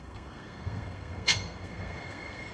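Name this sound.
woodpecker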